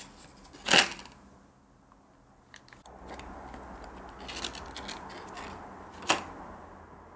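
Hands handling a CPU's clear plastic clamshell and bag: a sharp plastic click about a second in and another near the end, with soft rustling and small ticks between.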